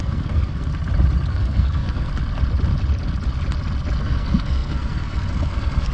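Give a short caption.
Small boat's outboard motor running at idle, a steady low rumble as the boat creeps slowly through shallow water.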